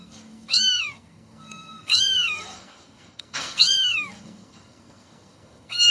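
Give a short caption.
A kitten meowing over and over for its mother.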